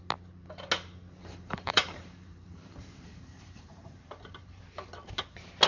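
Scattered clicks and clacks of a hard plastic baby activity toy being handled, with a louder clatter near the end, over a faint steady hum.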